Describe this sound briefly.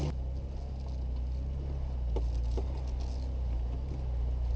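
Jeep Wrangler JK engine running at low trail speed over a rough dirt track.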